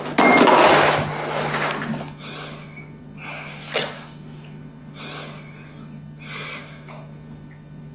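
A paintbrush rubbing across canvas, then a man's soft breaths, several short ones about a second apart, with one sharp tick a little after the middle.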